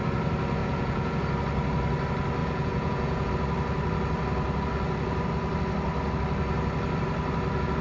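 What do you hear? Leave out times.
Mercedes-Benz O 405 G articulated bus's straight-six diesel engine idling steadily while the bus stands.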